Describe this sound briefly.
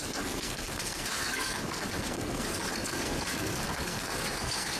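Advancing blocky ʻaʻā lava flow crackling and clinking as its cooled crust breaks up and chunks tumble off the glowing front, a dense patter of small cracks like rain.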